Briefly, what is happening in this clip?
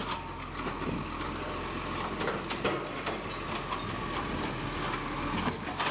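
Side-loading garbage truck running close by: its diesel engine idles.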